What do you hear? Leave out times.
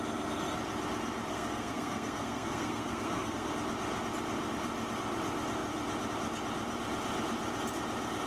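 Class 43 HST power car's diesel engine running as the InterCity 125 moves through the station, with steel wheels on the rails.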